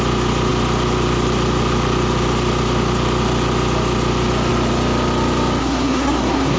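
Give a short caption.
Multi-purpose chopper-shredder-grinder machine running steadily, a continuous mechanical drone of its drive and blade rotor.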